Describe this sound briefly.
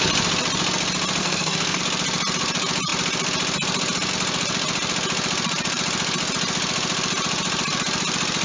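Homemade six-cylinder, two-plate compressed-air engine running at speed: a loud, fast, even chatter with a steady hum and hissing air.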